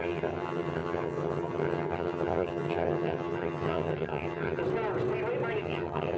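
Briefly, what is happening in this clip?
Stock car engine running steadily at idle.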